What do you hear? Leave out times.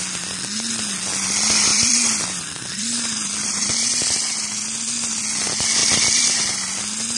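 Electric string trimmer with a triple nylon line cutting through dense barley and oat cover crop.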